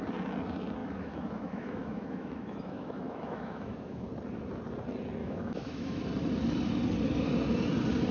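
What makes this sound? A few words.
jet aircraft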